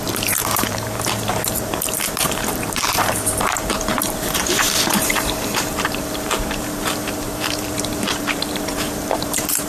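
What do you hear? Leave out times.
Close-up chewing of a mouthful of ramen noodles with pickle pieces and raw shredded carrot: quiet, irregular crisp crunches and mouth clicks, scattered throughout.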